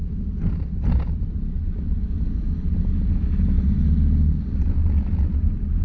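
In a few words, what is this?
vehicle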